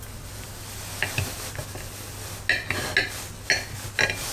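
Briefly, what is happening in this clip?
Metal knife and fork clinking against a ceramic plate while cutting through a stack of pancakes: a handful of sharp clicks.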